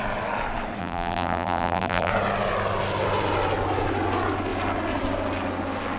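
Westland Wessex helicopter passing low overhead: a loud, steady mix of engine and rotor noise, its pitch falling over the middle seconds as it goes by.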